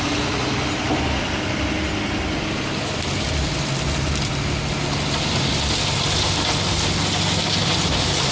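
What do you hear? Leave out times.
Dump truck's diesel engine running as the truck creeps forward with its tipper body raised.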